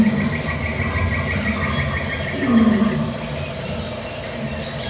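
Insects chirping steadily in a high, even tone, with a fast pulsed trill through the first half. A short low-pitched call sounds at the start and again a little under three seconds in.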